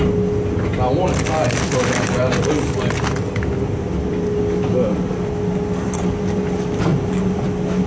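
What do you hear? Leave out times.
Shop dust collector running with a steady hum, with scattered light clicks and handling noises.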